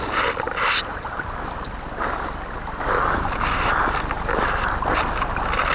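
Shallow stream water running steadily over a gravel bed.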